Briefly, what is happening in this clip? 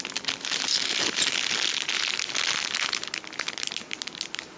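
Clear plastic packaging crinkling and crackling in irregular bursts as plastic cutlery is handled inside it.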